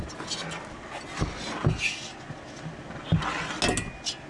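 Metal VW Beetle engine parts (cylinder heads, pistons, valves) being handled and set down on a workbench: about six separate knocks with light clinks in between, the loudest near the end.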